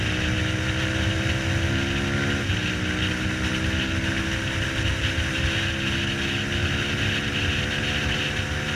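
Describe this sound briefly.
Dinli 450 quad's single-cylinder four-stroke engine under way on the road.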